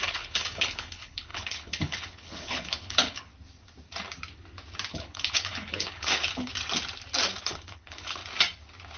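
Plastic candy wrapper crinkling and crackling as the bag is torn open and handled, in quick irregular crackles.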